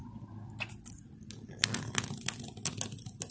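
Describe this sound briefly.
Reflective tape being peeled by hand off a school bus's side panel.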